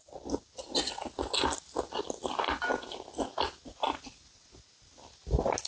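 A person chewing a bite of sausage: a run of soft, wet mouth smacks and clicks, then a pause and a short cluster of louder ones near the end.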